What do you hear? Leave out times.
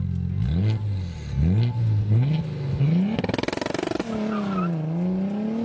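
Audi sedan engine revved through an aftermarket exhaust, blipped up and down several times.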